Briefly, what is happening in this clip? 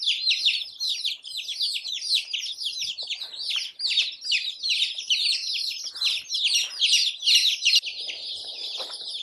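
A large flock of baby chicks peeping nonstop, many high, rapid peeps overlapping into a continuous chorus.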